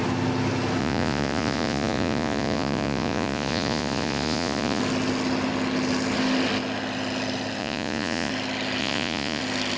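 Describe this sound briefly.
Diesel engine of a large articulated tractor running steadily under load while pulling a wide seedbed cultivator, with the noise of the implement working the soil.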